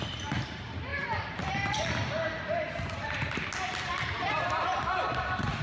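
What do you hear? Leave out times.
A futsal ball being kicked and bouncing on a hardwood gym floor, short thuds scattered throughout, with indistinct voices calling out at several points.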